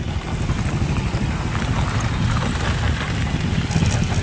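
Diesel locomotive of an approaching passenger train running, a steady low rumble.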